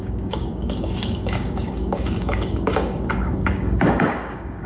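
Metal fork stirring a thick egg-and-cornbread-dressing mixture in a ceramic bowl: rapid small clinks and scrapes against the bowl, with two sharper clinks about four seconds in.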